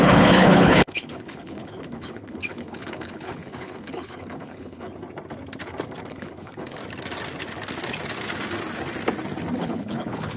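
A soybean thresher's engine running loudly, cut off abruptly about a second in. Then a wooden tōmi winnowing fan being hand-cranked: a dry, fast ticking and rattling of its crank, gears and fan as the threshed soybeans are sorted from the chaff, growing a little louder toward the end.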